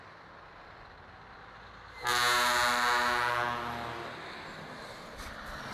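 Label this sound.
truck air horn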